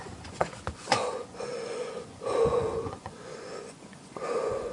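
A man breathing heavily in and out, about three long wheezy breaths with a few small mouth clicks, as he suffers the burn of a superhot Brain Strain chili pepper.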